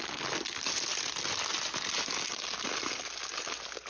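Plastic snack bags, a bag of pretzels among them, crinkling loudly as they are handled and lifted: a dense, continuous stream of crackles.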